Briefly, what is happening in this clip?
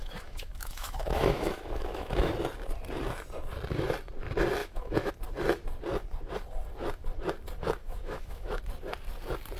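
Close-miked biting and chewing of crunchy frozen purple shaved ice, a dense run of crisp crunches and crackles one after another.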